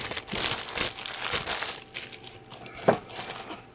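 Thin clear plastic parts bag crinkling as it is handled, most busily over the first two seconds, then quieter rustling with a single light click about three seconds in.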